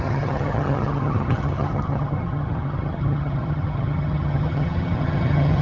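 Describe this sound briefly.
Boeing 737 twin jet engines at takeoff power during the takeoff roll.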